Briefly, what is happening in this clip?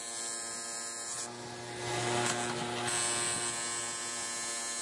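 Craftsman bench grinder running steadily, with steel vise parts held against its polishing wheel.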